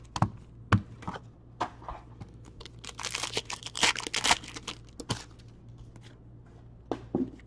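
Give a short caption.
Trading cards and their foil pack wrappers being handled: scattered clicks and taps of cards being flipped and set down.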